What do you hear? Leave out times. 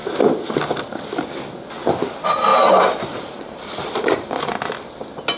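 Clicks, knocks and metallic clatter as a Suzuki Bandit 1200 carburettor bank is worked into the engine's rubber intake boots, a tight, hard fit.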